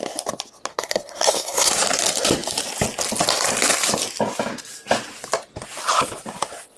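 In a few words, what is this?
plastic wrap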